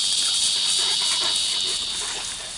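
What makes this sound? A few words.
insects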